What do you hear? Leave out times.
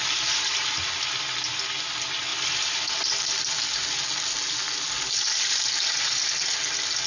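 Methi vadi slices deep-frying in hot oil in a steel kadhai.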